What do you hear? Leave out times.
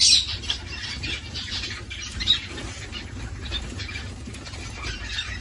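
A mixed flock of aviary finches, Java sparrows among them, chirping and calling in many short high notes, with a few wing flutters, over a steady low hum.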